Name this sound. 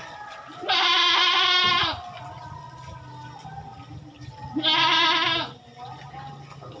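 goat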